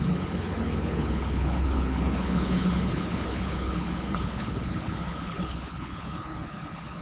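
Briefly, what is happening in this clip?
A motor vehicle passing by.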